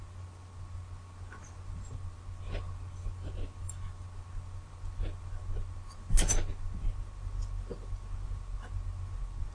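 A steady low electrical hum with a faint high tone, broken by scattered short clicks and knocks, the loudest a cluster about two-thirds of the way through.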